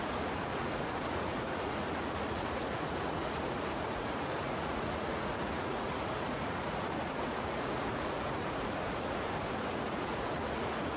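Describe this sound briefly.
A fast, shallow river rushing over rocks, a steady, unbroken rush of water.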